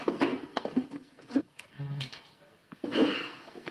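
Knocks and clatter of people getting up from a set dinner table and moving away, with short bits of voice among them.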